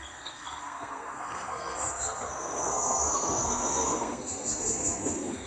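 Forest ambience: a high insect trill starts about one and a half seconds in and holds for a couple of seconds, followed by a quick run of high chirps. Underneath is a soft rushing noise that swells toward the middle and eases off near the end.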